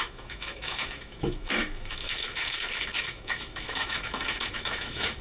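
Foil trading-card pack wrapper crinkling and tearing open in gloved hands, in short irregular crackles with the sharpest one about one and a half seconds in, and the cards inside rustling.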